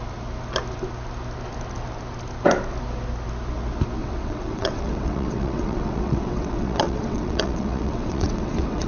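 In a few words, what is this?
computer mouse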